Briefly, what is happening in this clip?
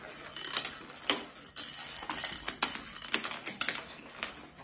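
A cat playing with a wand toy on a laminate floor.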